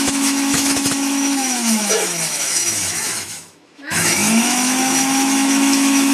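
Electric mixer grinder grinding black pepper, cumin, green chillies and curry leaves in pulses. The motor runs at a steady whine, is switched off about one and a half seconds in and winds down with falling pitch. Past the middle it is switched on again, spins up to the same whine and cuts off abruptly near the end.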